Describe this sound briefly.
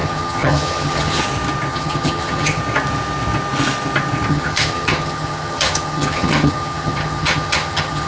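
Small brush scrubbing a 3D-printed plastic part in soapy water on a stainless-steel sink, with irregular clicks and taps as the brush and part knock against the metal.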